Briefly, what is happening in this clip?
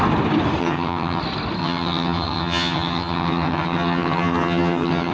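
Multi-axle tipper truck's diesel engine running while its raised dump bed unloads sand, swelling louder in several stretches with a steady hum as it works.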